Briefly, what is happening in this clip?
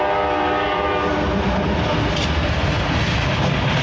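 Freight train of covered hopper cars rolling past close by, a steady rumble and wheel noise.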